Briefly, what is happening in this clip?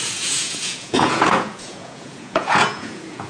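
Hard plastic clattering and knocking as the spent-grounds container of a Bosch automatic coffee machine is pulled out and handled: a run of irregular knocks.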